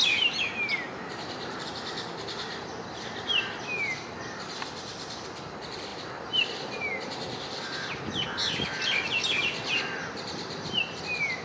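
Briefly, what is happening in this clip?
Common mynas calling at a feeding of their young.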